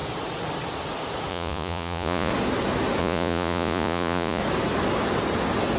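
Steady rush of water pouring out of a lake dam's spillway gates into the river below; it gets louder about two seconds in.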